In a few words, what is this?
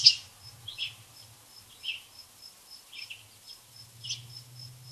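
songbird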